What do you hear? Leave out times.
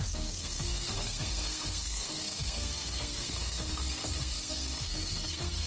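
Pork steak sizzling steadily on an electric grill plate, a continuous high hiss, with chewing close to the microphone.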